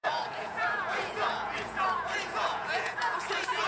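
Crowd of mikoshi bearers shouting together as they carry a portable shrine, many voices calling out at once.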